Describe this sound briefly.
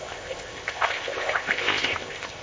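Water splashing at the river's edge in two spells.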